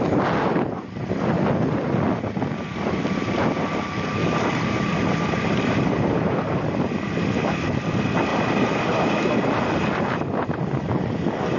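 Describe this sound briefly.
Motorcycle running steadily along a road, its engine noise mixed with wind buffeting the microphone.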